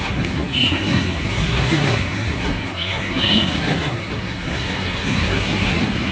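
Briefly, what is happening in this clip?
Road vehicle running, heard from on board as it travels.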